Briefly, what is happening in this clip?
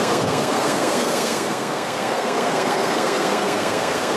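Sea surf: small waves washing in with a steady rushing noise that swells and eases slightly.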